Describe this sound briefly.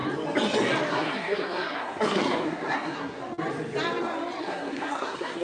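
Many people talking at once in a large hall, a steady mix of overlapping voices.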